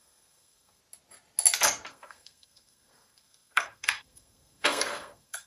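New saw chain rattling and clinking in a few short bursts as it is handled onto the chainsaw's drive sprocket and around the guide bar, with small clicks between.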